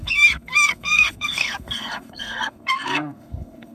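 A young bird of prey calling: a quick series of sharp, ringing cries, about two a second, which stops a little over three seconds in.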